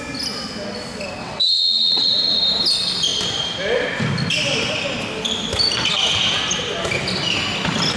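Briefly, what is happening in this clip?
Indoor handball play: the ball bouncing on the court, sneakers squeaking and players calling out. It all echoes around a large sports hall.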